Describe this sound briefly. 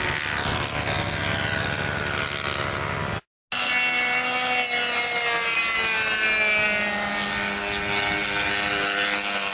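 Radio-controlled model airplane engines and propellers running.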